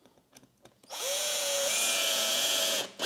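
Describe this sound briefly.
Makita cordless drill/driver driving a screw through a metal mount bracket into the back of the absorber panel.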